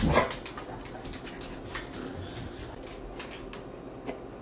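Dog gives one short, loud vocal protest in the first half-second, its sass at being refused a treat. Scattered light clicks follow, the dog's claws on the wooden floor.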